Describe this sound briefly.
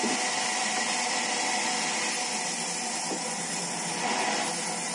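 Sawmill saw running steadily and cutting through wood, a loud continuous rush with a whine whose pitch shifts slightly from time to time.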